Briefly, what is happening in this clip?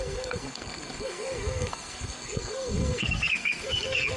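Wild birds calling.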